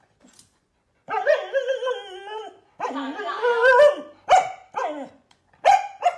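Samoyed dog vocalizing: two long, wavering, whine-like calls, then a quick string of about five short barks.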